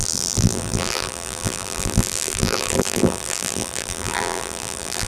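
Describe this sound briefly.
Irregular rustling, knocking and handling noise from movement over dry leaf litter and pine needles.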